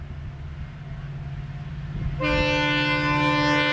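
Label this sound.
locomotive horn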